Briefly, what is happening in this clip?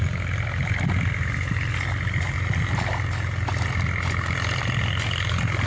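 A spade churns wet mud in a shallow water channel.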